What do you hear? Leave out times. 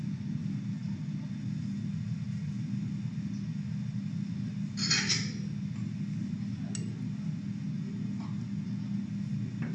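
A steady low hum, like kitchen machinery, runs throughout. Over it come a few brief scrapes of a spoon spreading barbecue sauce on pizza dough in a metal baking tray.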